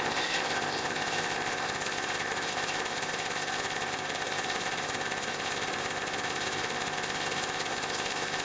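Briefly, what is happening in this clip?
Super 8mm film projector running steadily: an even mechanical whir with a constant tone in it.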